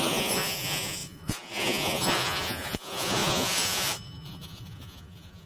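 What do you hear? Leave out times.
Standard e-match igniters firing in turn on green visco safety fuse.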